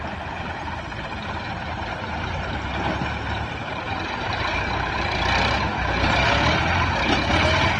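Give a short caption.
Diesel engines of tractors and a wheeled excavator running steadily under load, the engine note changing a few times, with a few knocks.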